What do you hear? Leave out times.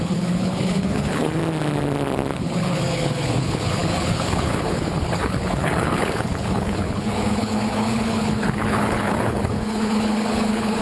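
DJI Phantom 1 quadcopter's electric motors and propellers whirring, heard through the GoPro mounted on the drone.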